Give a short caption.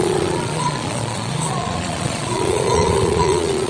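Kite hummer (sendaren) on a large flying kite, droning at one steady pitch that swells and fades as the wind pulls on the kite.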